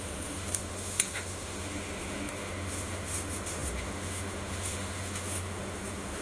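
Steel spoon scraping and tapping on a paratha and the hot griddle as it spreads ghee, with a couple of sharp metal clinks about a second in, over a steady low hum.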